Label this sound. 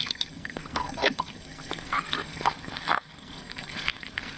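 water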